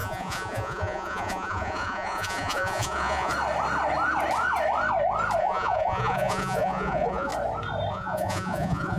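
Emergency-vehicle siren in a fast yelp, rising and falling about three to four times a second, growing louder toward the middle and then fading as it passes.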